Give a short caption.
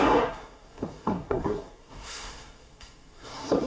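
A large ceramic plate set down on a wooden cutting board.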